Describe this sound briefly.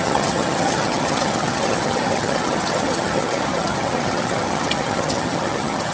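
Heavy rain falling steadily and splashing on the ground, a dense even hiss with a few sharp ticks of single drops scattered through it.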